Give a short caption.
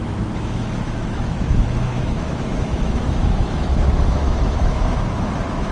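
Thunder rolling after a nearby lightning flash.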